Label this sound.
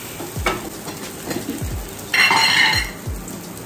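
frying pan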